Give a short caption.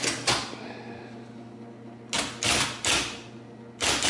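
IBM Selectric II golf-ball electric typewriter typing in quick bursts of rapid keystrokes, each a sharp clack of the typeball striking the paper, with short pauses between bursts and the machine's motor humming steadily underneath. The typewriter runs smoothly, working properly after its repairs.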